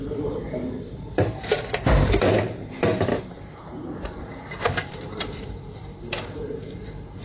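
A glass bowl knocking and clattering against a hard surface as set jelly is turned out of it. There is a quick cluster of sharp knocks, loudest about one and a half to two seconds in, then a few lighter taps.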